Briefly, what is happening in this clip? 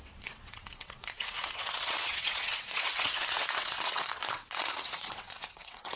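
Small plastic bags of diamond-painting rhinestones crinkling as they are handled and opened.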